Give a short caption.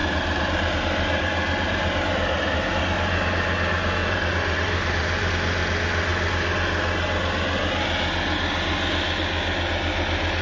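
Bobcat T650 compact track loader's diesel engine running steadily, with a strong low hum.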